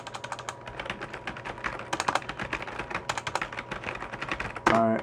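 Fast typing on a computer keyboard: a quick, uneven clatter of key presses with short pauses between runs. A brief voice sound cuts in near the end.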